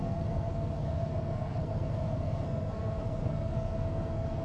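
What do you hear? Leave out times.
Mercedes-Benz O405NÜ bus's diesel engine running steadily with a low rumble and a thin whine that slowly falls in pitch.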